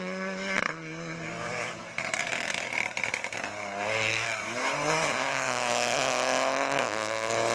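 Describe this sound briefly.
Rally cars at full throttle on a stage, several passes one after another. Each engine revs up in repeated rising climbs through the gears, broken by sudden drops and short cracks at the shifts.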